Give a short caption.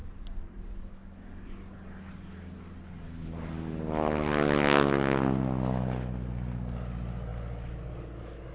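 North American Harvard IV's Pratt & Whitney R-1340 Wasp radial engine and propeller in a close flypast.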